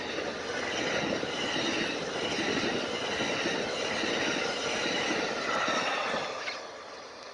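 Amtrak Superliner passenger cars passing at speed, a loud rumble of steel wheels running over the rails with a rapid clatter. The sound falls away near the end as the train moves off.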